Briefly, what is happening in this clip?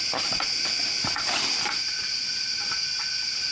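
A steady, high-pitched chorus of insects, crickets or cicadas, drones on throughout. Scattered sharp clicks and snaps come in a few short clusters over it.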